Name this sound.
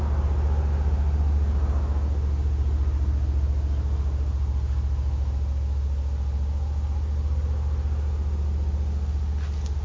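rumble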